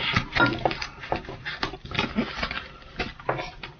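Scissors snipping and clicking as they cut packaging off a canvas knife sheath, with handling of the sheath in between: a string of small, irregular clicks.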